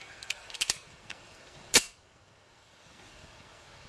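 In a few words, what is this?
pistol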